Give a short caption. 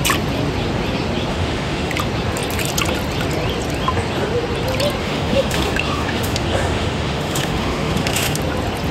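A weak trickle of water dripping into cupped hands, with faint sips as the water is drunk from them.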